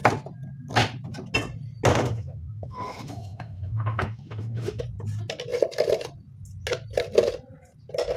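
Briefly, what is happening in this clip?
Kitchen knife chopping on a wooden cutting board in quick, even strokes, first through broccoli stems and later through carrots.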